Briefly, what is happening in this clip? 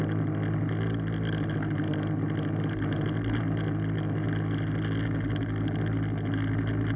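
Small Hangkai outboard motor running at a steady speed.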